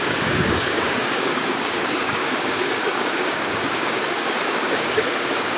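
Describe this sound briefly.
Waterfall splashing down a rock face and cascading over boulders: a steady rush of water.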